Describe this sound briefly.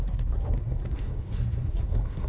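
Water boiling in a pot, bubbling steadily over a low rumble, with many small pops and clicks scattered throughout.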